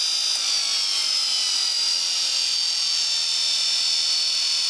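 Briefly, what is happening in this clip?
Small brushed DC motor driving a fan load, running with a steady high whine and air noise.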